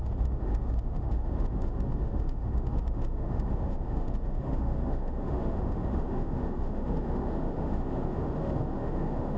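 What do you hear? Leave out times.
Steady road and engine noise inside a moving car's cabin, recorded by a windscreen dashcam's microphone.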